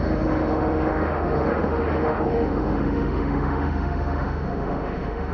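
NJ Transit PL42AC diesel-electric locomotive's engine running steadily at a constant pitch, with no revving.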